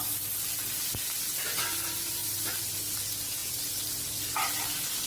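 Chopped onions sizzling steadily in hot oil, just tipped into a frying pan already holding spluttered mustard seeds, fenugreek and curry leaves. A single knock comes about a second in, and a metal spoon clatters against the pan near the end as the onions are stirred.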